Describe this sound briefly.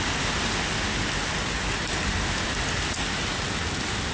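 Steady rain falling onto floodwater, with scattered small ticks of single drops.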